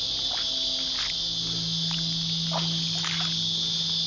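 Steady, high-pitched chorus of insects in the bush, with a few scattered sharp clicks and snaps.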